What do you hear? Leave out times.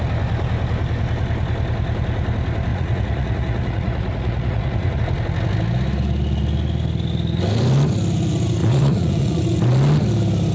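Scania 143H 500's turbo-diesel V8 running through an open straight exhaust pipe: it idles steadily.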